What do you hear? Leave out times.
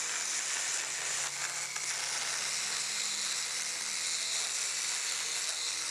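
Motorized equine dental float on a Dremel-type motor grinding a horse's cheek teeth: a steady high-pitched grinding whir over a low motor hum.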